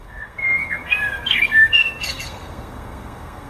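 A songbird sings one short phrase of clear whistled notes that slide up and down, ending in a high twitter about two seconds in. After that only a faint steady outdoor hiss remains.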